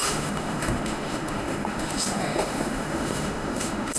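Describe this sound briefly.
A metal spoon clinking and scraping against a jar while scooping out paste, with a few sharp clinks.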